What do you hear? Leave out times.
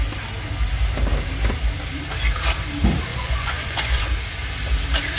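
Chopped vegetables stir-frying in a metal wok: a steady sizzle, with a metal spatula scraping and clinking against the pan many times as it tosses them.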